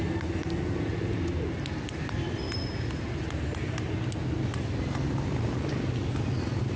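Steady rumble of street traffic from cars and motorcycles, with scattered light clicks through it.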